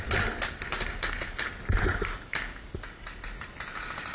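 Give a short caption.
Air-powered skirmish guns firing.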